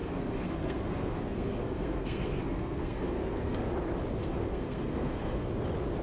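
Steady wind rush on an action camera's microphone while riding a bicycle at speed, with a few faint ticks scattered through it.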